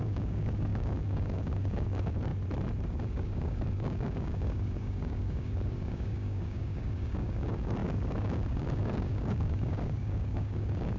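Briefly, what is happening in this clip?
Motorcycle engine running at a steady cruise with road and wind noise. A constant low hum sits under heavy wind rush on the microphone.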